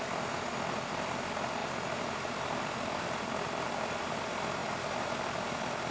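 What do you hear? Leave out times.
York 3-ton microchannel outdoor AC unit running steadily, compressor and condenser fan, while it is being charged with R-410A refrigerant after running low from a leak.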